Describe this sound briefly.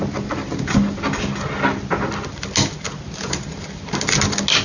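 Irregular light clicks and rustling of plastic fiber-optic buffer tubes rubbing and tapping against each other as they are untwisted by hand from the cable's central strength member.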